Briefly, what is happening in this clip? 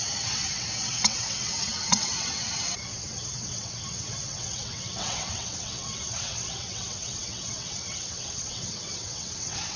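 Steady high-pitched drone of forest insects.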